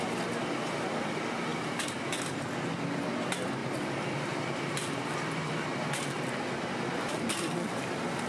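Steady noise of a busy food stall with a low hum underneath. Over it come short, sharp clicks every second or so as quail eggshells are cracked open over small metal cups.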